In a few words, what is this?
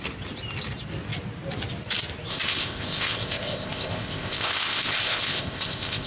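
rustling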